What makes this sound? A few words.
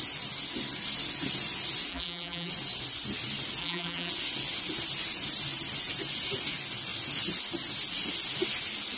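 frying meat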